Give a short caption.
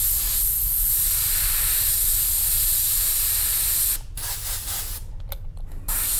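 Airbrush hissing with compressed air as it sprays paint, steady with small dips as the trigger is eased.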